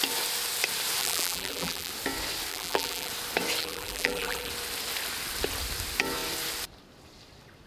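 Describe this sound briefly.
Chunks of meat sizzling as they fry in a black iron wok, stirred with a wooden spatula whose strokes knock against the pan at a regular pace, each knock with a short metallic ring.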